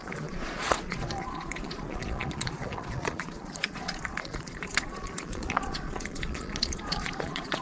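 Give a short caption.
Two cats chewing and lapping wet cat food from a plate close to the microphone: a steady run of small wet clicks and smacks.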